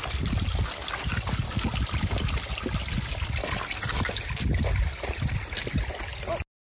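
Small mountain stream trickling and gurgling over rocks, with scattered taps of footsteps and trekking poles on stone; the sound cuts off to dead silence near the end.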